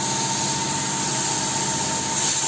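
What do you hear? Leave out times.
Steady motor hum with a constant high whine and hiss running evenly throughout.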